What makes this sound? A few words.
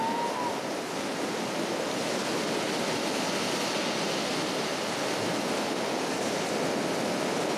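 waves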